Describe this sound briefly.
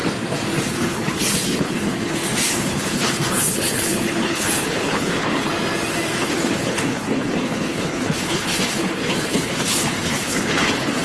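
Intermodal freight train's double-stack well cars rolling past: a steady heavy rumble with wheels clicking over the rail, and several brief high-pitched wheel squeals.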